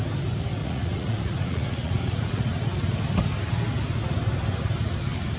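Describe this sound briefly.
Steady low background rumble, even throughout.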